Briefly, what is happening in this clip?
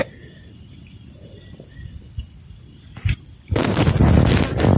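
A faint, steady high insect drone with a couple of light knocks.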